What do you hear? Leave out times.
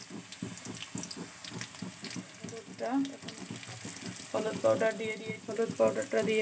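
Sliced onions sizzling and crackling in hot oil in a wok, with a metal spoon stirring and scraping the pan in strokes that come and go.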